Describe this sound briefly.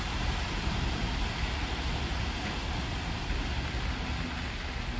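Steady low rumble of a city bus riding on a wet road, heard from inside the bus, with tyre hiss from the rain-soaked pavement.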